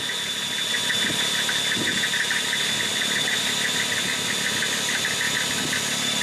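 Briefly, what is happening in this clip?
Electric drill running under load, boring a hole into a metal block held in a vise: a steady high whine with a fast rattling chatter from the bit cutting metal.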